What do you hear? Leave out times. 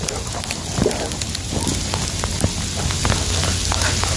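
Crunching and crackling of dogs' paws and footsteps in fresh snow as two dogs play-fight and chase, over a steady hiss.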